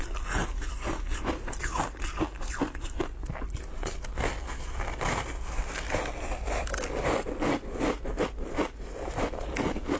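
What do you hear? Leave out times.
Pressed shaved ice, coated in milk powder, bitten and chewed close to the microphone: a dense, continuous run of crisp crunches and crackles.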